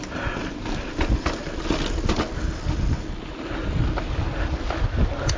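Mountain bike rolling down a dirt singletrack: wind rumbling on the microphone, with tyre noise and scattered clicks and rattles from the bike over bumps.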